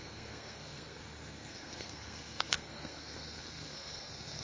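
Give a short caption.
Outdoor ambience: small birds chirping faintly and repeatedly over a steady low background hum.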